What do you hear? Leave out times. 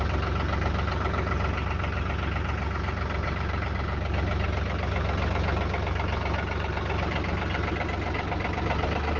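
Tractor engine sound running steadily.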